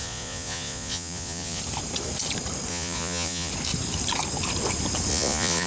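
Close-miked chewing and mouth noises of people eating crispy smashed fried chicken and rice by hand: wet smacking with scattered small crunches and clicks, made loud by the clip-on microphones.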